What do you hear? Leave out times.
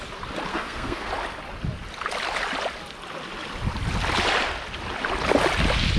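Wind rumbling on the microphone.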